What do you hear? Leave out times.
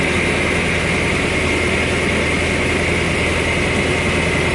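5.7-litre MerCruiser V8 marine engine running steadily at a fast idle in neutral, with no change in speed.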